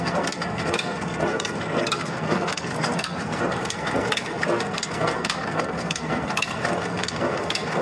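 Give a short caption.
Belt-driven oil expeller running steadily, pressing oilseed and discharging broken oil cake, with a dense clatter of knocks over the drive's mechanical hum.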